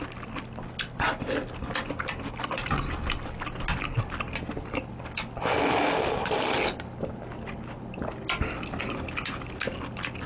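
Close-up eating sounds: wet chewing and lip smacks with small clicks, then two loud slurps about five and a half to six and a half seconds in as noodles and broth are sucked from a bowl tipped to the mouth, and a shorter slurp near the end.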